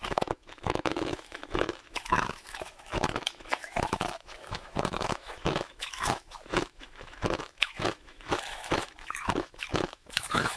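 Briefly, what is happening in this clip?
Hard ice being bitten and chewed: a dense, irregular run of sharp crunches and cracks as chunks of ice break between the teeth.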